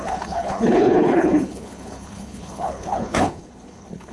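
A sheep gives one short, hoarse bleat about a second in. Near the end there is a single sharp click.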